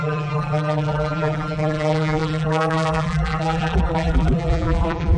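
Aerobatic plane's piston engine and propeller in a steady, even drone, its pitch wavering slightly as it manoeuvres overhead.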